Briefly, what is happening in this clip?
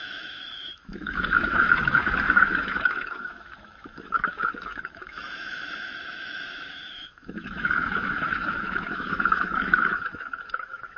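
Scuba diver breathing underwater through a regulator.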